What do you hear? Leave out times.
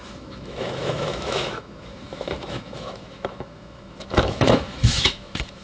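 A Funko Pop vinyl figure's cardboard window box being handled and opened.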